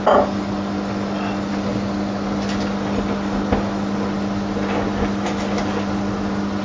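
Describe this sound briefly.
Steady electrical hum of an aquarium's filter pump.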